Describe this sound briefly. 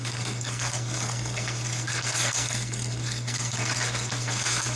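Scissors cutting a circle out of a sheet of parchment paper, the stiff paper crinkling and crackling irregularly as it is turned and snipped.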